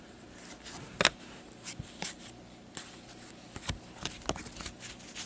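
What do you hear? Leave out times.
Trading cards handled by gloved hands: light clicks, taps and rustles as cards are slid, sorted and set down.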